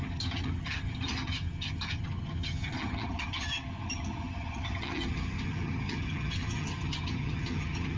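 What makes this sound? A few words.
excavator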